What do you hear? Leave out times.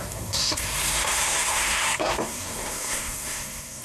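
Diced onion frying in a stainless steel frying pan, a steady sizzle broken by a few short scrapes and knocks of a spatula.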